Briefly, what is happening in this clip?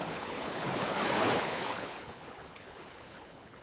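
Sea waves washing.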